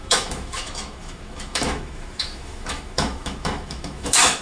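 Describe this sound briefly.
Microwave oven door latch spring and its plastic hook mechanism being worked loose by hand.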